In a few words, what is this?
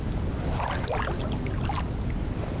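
fish splashing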